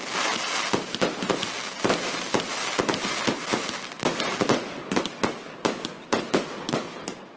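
Aerial fireworks display: a rapid, continuous barrage of bangs and crackling that, about halfway through, thins to separate sharp bangs with short gaps between them.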